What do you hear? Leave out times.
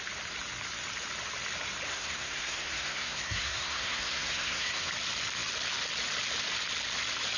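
Pond fountain spraying, its water falling back and splashing steadily onto the pond surface.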